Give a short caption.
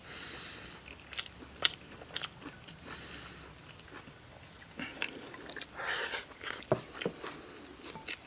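A person eating with chopsticks: close-up chewing and biting of stir-fried black bolete mushroom slices and rice, with short sharp clicks of chopsticks against porcelain bowls throughout.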